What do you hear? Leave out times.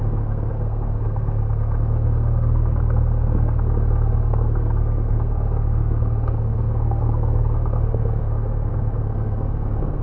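An aircraft engine running with a steady low drone while the aircraft taxis after landing.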